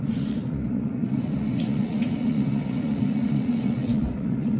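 Kitchen tap running steadily into a sink, over a steady low hum.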